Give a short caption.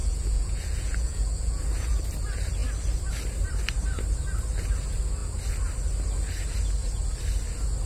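Steady chorus of insects, a continuous high trill held at two pitches, over a low rumble.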